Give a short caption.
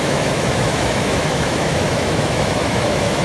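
Steady outdoor rushing noise.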